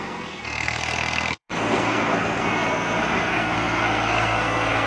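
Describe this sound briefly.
Diesel farm tractor engine running steadily under load while its PTO-driven rotavator churns the soil.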